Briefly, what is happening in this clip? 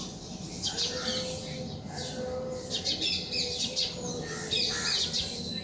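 Outdoor ambience of small birds chirping.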